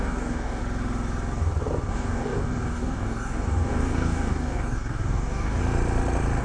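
Royal Enfield Himalayan's 411 cc single-cylinder engine running as the motorcycle pulls away and rides off at low speed, getting a little louder near the end.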